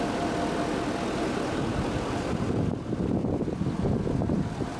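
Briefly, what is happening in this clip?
Ford 6.7L Powerstroke V8 turbodiesel idling steadily.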